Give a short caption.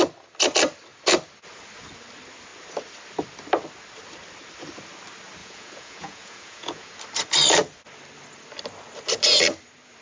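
Rough-cut siding boards being fastened.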